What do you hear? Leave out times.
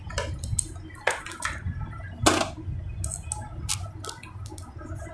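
Irregular clicks and taps of cables, connectors and small parts being handled on an opened LED TV's chassis.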